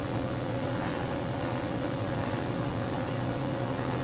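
Steady machine hum: a constant tone over an even hiss, with no distinct knocks or clicks.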